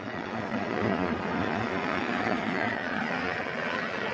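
Two blower-fed diesel burners firing together, giving a loud, steady rushing noise of forced-air flame and fan.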